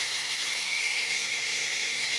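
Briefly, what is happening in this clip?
Small angle grinder running without pause as its disc cuts through the steering-lock housing on a VW Golf MK4's steering column.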